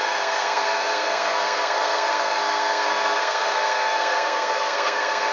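Tohatsu portable fire pump's engine running loud and steady at an even pitch.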